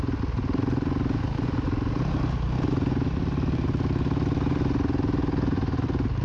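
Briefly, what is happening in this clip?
Red Honda dirt bike's engine running at low trail speed, heard up close from the bike itself.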